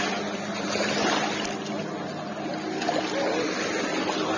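Steady drone of a distant motorboat engine over the wash of shallow sea water, with faint voices of people in the water.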